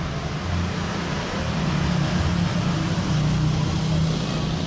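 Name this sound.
traffic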